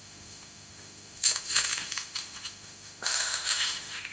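Small cosmetics package being torn open by hand: a sharp tear about one and a half seconds in, then crinkling of the wrapping, and another stretch of crinkling near the end.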